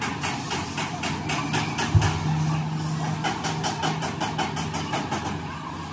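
Gravity-feed paint spray gun hissing in quick pulses over the steady hum of a running machine, with one thump about two seconds in.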